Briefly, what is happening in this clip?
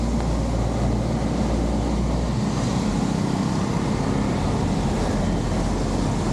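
Road traffic on a wet road in steady rain: a constant rushing noise under a low engine rumble.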